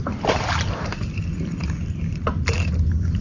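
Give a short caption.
Water splashing and sloshing beside a small fishing boat as a fish is pulled from the water.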